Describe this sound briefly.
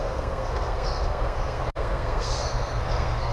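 Outdoor ambience of a steady low rumble with birds calling over it.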